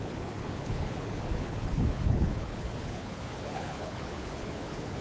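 Wind buffeting the camera microphone: a steady rushing noise with a stronger low gust about one and a half seconds in.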